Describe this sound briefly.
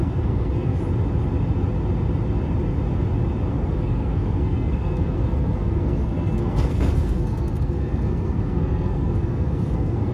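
Steady roar inside an Airbus A320's cabin in flight, made by its CFM56-5B engines and the air rushing past the fuselage.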